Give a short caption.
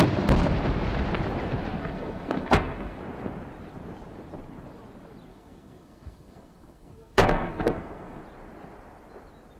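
Artillery fire and explosions booming across a city.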